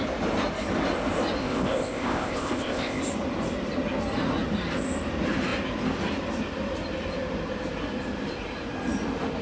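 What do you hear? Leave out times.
London Underground Northern line tube train (1995 Stock) running through a deep-level tunnel, heard from inside the carriage.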